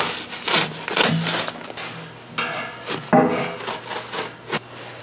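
Rustling and several knocks and scrapes from handling a plastic bag of rockwool against a steel bucket, with a faint steady low hum underneath.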